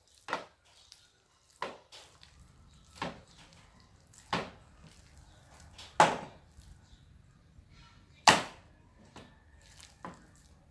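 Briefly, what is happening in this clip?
Knife chopping on a wooden cutting board.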